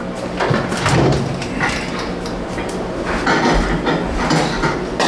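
Handling noise as a countertop microwave oven is lifted off a kitchen counter and moved: a string of irregular knocks, clunks and rattles.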